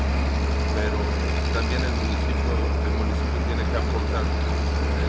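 Heavy diesel engine of a Caterpillar road reclaimer running with a steady low drone.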